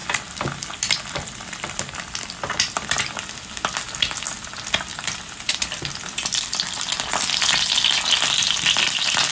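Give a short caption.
An egg frying in hot oil in a skillet.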